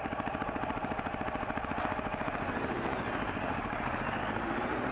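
Off-road motorcycle engine running at low speed and idling with an even, steady pulse while the bike rolls to a stop.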